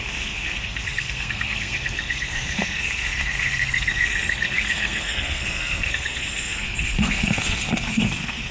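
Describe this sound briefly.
Insects chirring steadily in a high, evenly pulsing buzz.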